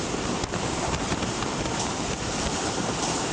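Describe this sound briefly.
Passenger train running at speed, heard from a phone held out of the coach window: rushing wind buffets the microphone over the steady rumble of the wheels on the rails.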